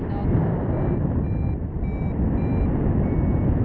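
Steady wind rushing over the microphone, with a paraglider's variometer beeping five times, a little under two beeps a second, starting about a second in. Intermittent beeping like this is the variometer signalling that the glider is climbing.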